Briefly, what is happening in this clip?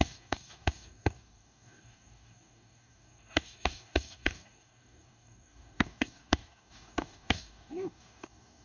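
Boxing gloves slapping into focus mitts in quick combinations of two to five sharp punches with short pauses between, over a steady high insect drone.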